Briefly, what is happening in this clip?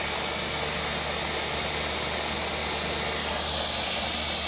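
Countertop blender running steadily at high speed, puréeing leafy greens, banana and fruit with apple juice into a smoothie. The motor gives a steady high whine over a low hum.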